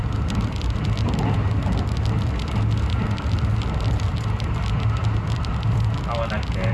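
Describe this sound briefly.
Interior noise of an electric commuter train pulling away and gathering speed.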